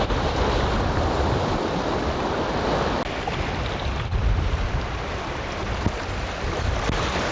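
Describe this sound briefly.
Wind-driven Lake Superior waves washing and breaking over a rocky shore in gusty wind.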